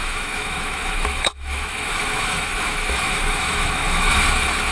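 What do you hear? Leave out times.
Downhill mountain bike rattling over rocks and gravel at speed, heard through a helmet-mounted GoPro with heavy wind buffeting on the microphone.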